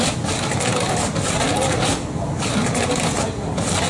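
Battery-powered cat toy running: a small motor whirring as its wand sweeps around under a fabric cover, the cloth rustling in irregular swishes a few times a second.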